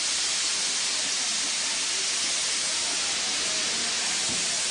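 Steam locomotive giving off a steady hiss of escaping steam.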